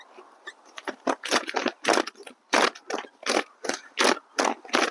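Training flag on a stick being shaken, its flag flapping and crackling in a steady rhythm of about three flaps a second, starting about a second in.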